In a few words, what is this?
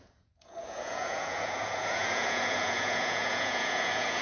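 hair dryer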